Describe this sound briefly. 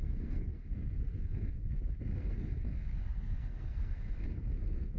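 Wind buffeting an action camera's microphone: a loud, steady, fluttering low rumble. Beneath it a mountain stream rushes faintly.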